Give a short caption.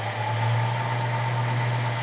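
Clausing horizontal milling machine running in back gear with its spindle turning slowly.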